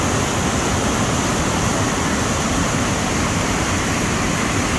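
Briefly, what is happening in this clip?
Waterfall pouring over rock into a plunge pool: a loud, steady rush of falling water.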